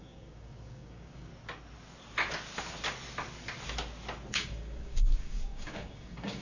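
Bedding rustling as a person shifts and gets up out of bed, with a heavy thump about four and a half seconds in, then more rustling.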